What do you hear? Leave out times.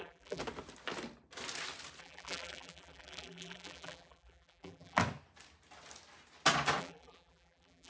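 Things being lifted out of a clear plastic storage tote and set down: irregular knocks and thunks of picture frames and other items against the plastic, with stretches of paper and plastic-bag rustling.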